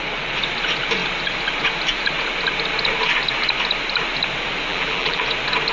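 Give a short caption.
Twigs in a red-tailed hawk stick nest crackling and clicking as hawks shift about on them.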